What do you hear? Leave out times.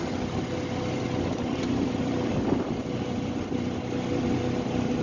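Steady engine and road noise from a moving vehicle in city traffic, with the even hum of engines running throughout. Auto-rickshaws and other vehicles run alongside.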